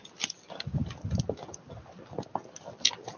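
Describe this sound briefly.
Eurasian tree sparrow pecking seed on a wooden feeder tray: irregular light taps and scratches on the wood, with a few low knocks now and then.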